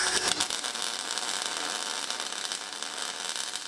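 MIG welding arc from an Everlast iMig 200 laying a bead on steel: a steady crackling hiss that starts abruptly.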